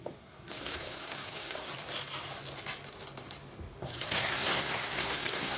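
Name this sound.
plastic bag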